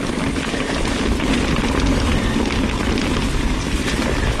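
Mountain bike rolling along a leaf-covered dirt trail: a steady crackle of tyres over leaves, dirt and small rocks, with scattered small clicks and rattles from the bike.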